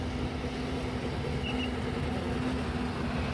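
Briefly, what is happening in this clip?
Vintage car's engine running steadily as the car drives slowly past, a low, even drone.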